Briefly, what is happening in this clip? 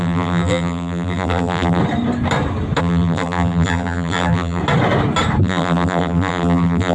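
Hydraulic rock breakers on a Doosan DX300LCA and a Hyundai HX340SL excavator hammering hard rock.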